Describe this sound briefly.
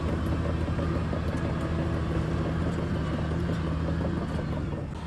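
Heavy diesel engine of a construction machine running steadily at a constant pitch.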